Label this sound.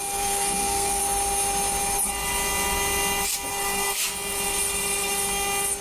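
CNC mill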